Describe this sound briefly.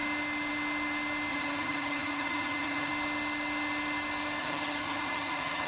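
Hobby CNC milling machine cutting aluminium with a small end mill under coolant.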